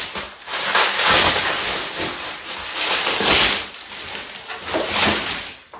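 Clear plastic wrapping crinkling and rustling in uneven bursts as it is pulled off a canvas print, dying down near the end.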